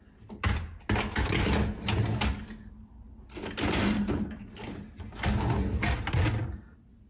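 Plastic cutlery basket and wire dish racks of a dishwasher rattling and clacking as they are handled and set back in place, in three stretches of clatter with a sharp knock near the end.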